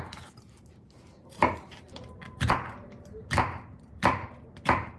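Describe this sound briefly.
Knife chopping on a cutting board.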